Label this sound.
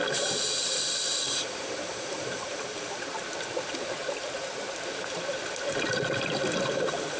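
scuba regulator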